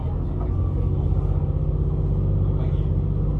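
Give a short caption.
Alexander Dennis Enviro500 MMC double-deck bus under way, its Cummins ISL8.9 diesel engine and Voith DIWA automatic gearbox running with a loud, steady low drone.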